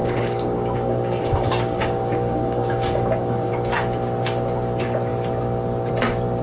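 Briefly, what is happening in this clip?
Humidifier fan running with a steady hum, with scattered light clicks and taps on top.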